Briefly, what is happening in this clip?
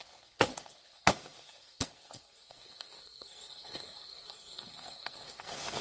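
A blade chopping through fan-palm leaf stalks.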